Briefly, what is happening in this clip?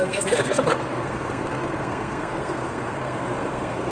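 Steady road noise of a car cruising at motorway speed, heard from inside the cabin: tyre hiss on wet asphalt over a low engine hum.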